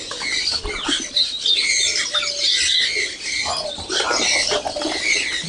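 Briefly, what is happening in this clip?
Domestic pigeons flapping their wings as they are let out of their loft and fly off, in repeated flurries of wingbeats.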